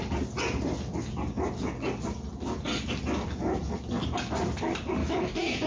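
7.5-week-old Chihuahua puppies making a rapid string of short, high play noises as they wrestle, loudest near the end.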